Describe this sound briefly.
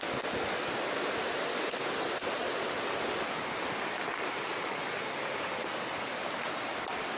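A few small, sharp clicks of metal fishing tackle being handled, a lure and its hardware knocking together between the fingers.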